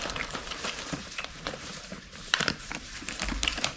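Plastic snack bag of Mars Pods crinkling as it is handled and lowered, with chewing; the rustling is loudest about two and a half seconds in.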